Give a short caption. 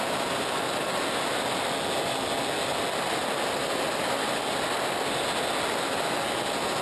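Bixler 3 RC plane in flight, heard from the GoPro mounted on it: its electric pusher motor and propeller whirring with heavy wind rush over the camera, steady throughout.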